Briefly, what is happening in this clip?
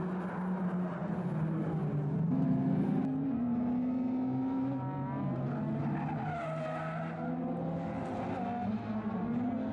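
Rallycross race cars running flat out: several engines overlap, revving up and down through gear changes as they pass, with tyres skidding and squealing on the loose surface.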